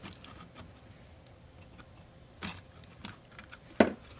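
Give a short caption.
Irregular clicks, taps and knocks of small plastic and metal laptop parts being handled during disassembly, with a few louder clacks.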